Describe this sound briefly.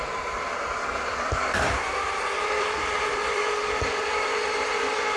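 Golongele robot vacuum running with a steady motor hum as it drives itself back toward its charging base, with a few light knocks.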